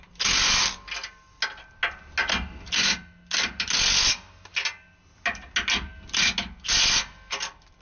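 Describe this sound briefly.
Cordless impact gun driving the rear U-bolt nuts of a Ford F-150's leaf spring in a string of short bursts, with small tool clicks between them. The nuts are being snugged down evenly before final torquing with a torque wrench.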